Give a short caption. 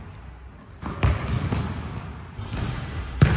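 A basketball being dribbled and bounced on a hardwood gym floor.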